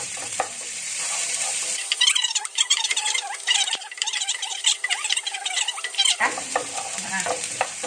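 Sliced onion, shallots and chilies sizzling in hot oil in a wok while a wooden spatula stirs and scrapes them around the pan, with the scraping strokes busiest in the middle few seconds. This is the spice base being sautéed until the chili aroma comes out.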